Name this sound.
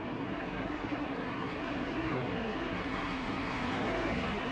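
aircraft engine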